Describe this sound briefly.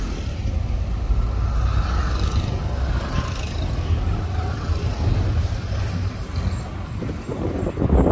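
Street traffic heard from inside a moving car: steady road and engine rumble with repeated vehicle horn honks.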